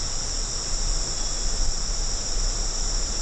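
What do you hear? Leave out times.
A steady insect chorus, a high continuous trill that never lets up, over a low rumble of wind on the microphone.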